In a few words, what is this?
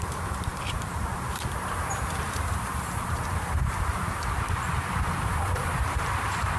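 ambience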